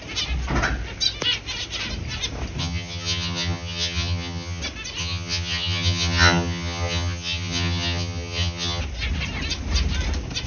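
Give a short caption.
A mixed flock of aviary finches and other small cage birds chirping and calling continuously in many short overlapping calls, with a few low thumps now and then.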